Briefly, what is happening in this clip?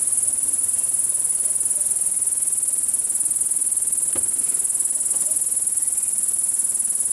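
Chorus of grass insects chirring in a steady, high-pitched, unbroken trill.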